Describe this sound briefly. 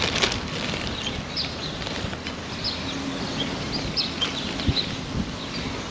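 Small birds chirping repeatedly in short high calls, over a wind-blown outdoor background.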